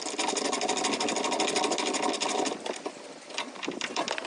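Socket ratchet wrench clicking rapidly and evenly for about two and a half seconds as a bolt is run in, then a few separate clicks.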